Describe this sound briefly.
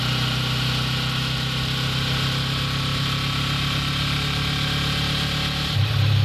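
Yamaha R3 motorcycle's parallel-twin engine running steadily as the bike is ridden.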